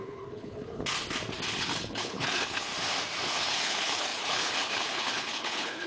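Roller coaster train clattering along its track. About a second in, a loud, steady rush and rattle of the cars at speed sets in.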